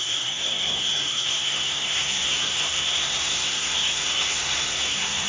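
Air separation plant machinery running in its hall: a steady low hum with an even hiss over it, unchanging throughout.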